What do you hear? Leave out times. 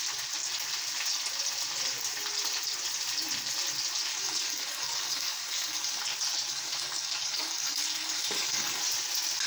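Pork and potatoes in caldereta sauce sizzling in a pan as it cooks down, stirred with a spatula.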